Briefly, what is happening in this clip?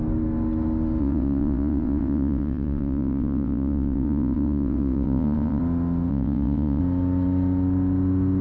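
Stage 3 tuned Volkswagen up! three-cylinder turbo engine and exhaust heard from inside the cabin, pulling at highway speed.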